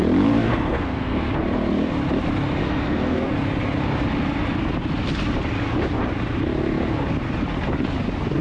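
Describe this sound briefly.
Off-road dirt bike engine heard from on board, revving up and down continuously as the rider works the throttle on a rough trail.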